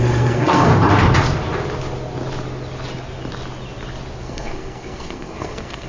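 A door being opened, with a short clatter about a second in, then faint background.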